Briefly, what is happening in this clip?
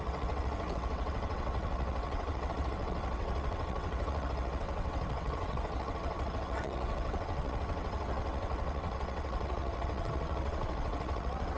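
Motorcycle engine idling steadily, heard close up.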